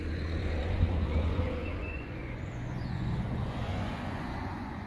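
A motor vehicle's engine running with a low steady hum and road noise, loudest about a second in and slowly fading.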